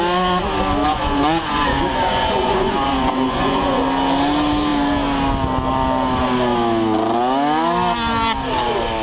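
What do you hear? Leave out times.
Small two-stroke mobcross bike engine heard from a camera mounted on the bike, revving up and dropping back over and over as the rider accelerates and backs off around the dirt track.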